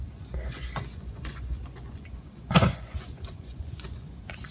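Light clicks and taps of small plastic action-figure parts being handled, with one louder knock a little before three seconds in.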